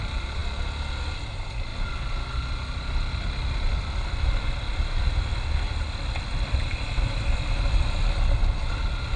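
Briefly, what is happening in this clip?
Motorcycle riding.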